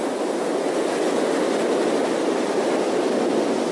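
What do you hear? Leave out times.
Ocean surf breaking on a sandy beach: a continuous rush of water that swells and eases as successive waves break and wash up the shore.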